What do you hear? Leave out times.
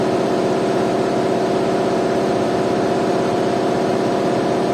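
Steady machine drone at a constant pitch, unchanging throughout.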